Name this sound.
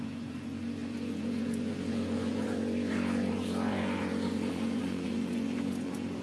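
vehicle engine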